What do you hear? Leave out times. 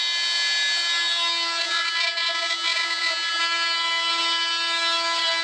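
Handheld vibrating saw running steadily with a high, even whine while cutting out a molded gear door part.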